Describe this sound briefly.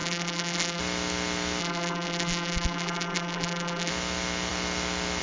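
Steady electrical mains hum with hiss, unchanging throughout, with no clear game sound above it.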